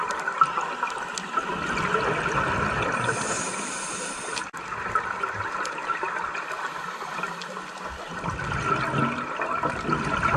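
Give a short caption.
Scuba diver breathing through a regulator, heard underwater.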